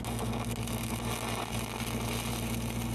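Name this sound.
welding arc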